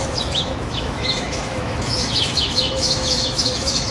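Small birds chirping in many quick, high-pitched notes, busiest in the second half, over a low steady background hum.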